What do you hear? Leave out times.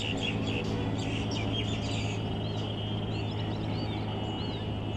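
Small birds chirping in bursts of rapid trills over the steady hum of a helicopter flying overhead, the hum slowly fading.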